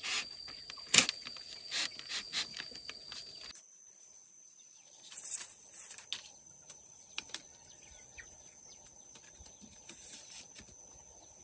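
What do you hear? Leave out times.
Bamboo slats and poles being handled for a fence: scattered sharp knocks and clicks of bamboo on bamboo, with scraping and rubbing as slats are set and tied. The knocks are frequent and loud in the first part.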